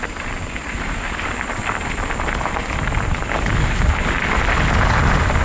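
Bicycle tyres crackling over a gravel road, with wind rumbling on the microphone that grows louder about halfway through.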